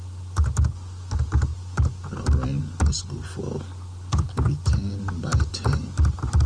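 Computer keyboard keystrokes: a dozen or so separate, unhurried clacks as a short command is typed and entered, over a steady low electrical hum.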